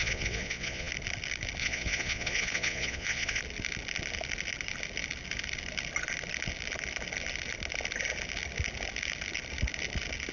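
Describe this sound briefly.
Underwater sound over a coral reef, heard through an action camera's waterproof housing: a steady hiss with frequent irregular sharp clicks and crackles, and a low rumble that swells now and then.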